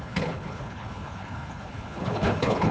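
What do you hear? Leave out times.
Metal ladle scraping and clanking against a steel wok in bursts of quick strokes as vegetables are stir-fried, with pauses between the bursts and a steady rush underneath.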